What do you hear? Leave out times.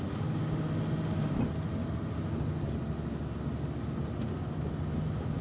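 Detroit Diesel Series 60 diesel engine of a 2002 MCI D4000 coach, heard from on board while the bus is driven. Its drone swells and eases off several times as the bus pulls and lets off, with a faint high whistle that rises and falls with it.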